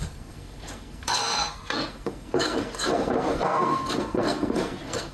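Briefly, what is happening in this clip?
Metal fork stirring dry flour and spice powder around a ceramic bowl, scraping and clinking against the bowl.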